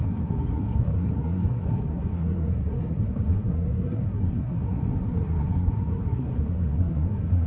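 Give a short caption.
Cabin noise of an Airbus A319-131 on final approach with its flaps extended: a steady low rumble of airflow and its IAE V2500 engines.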